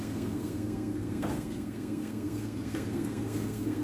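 Steady low hum of a Singapore MRT train running, heard from inside, with one sharp click about one and a half seconds in.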